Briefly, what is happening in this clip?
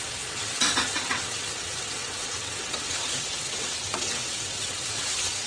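Ground beef, bell pepper and tomato sauce sizzling in a nonstick frying pan, stirred with a wooden spatula: a steady sizzle with occasional taps and scrapes of the spatula on the pan.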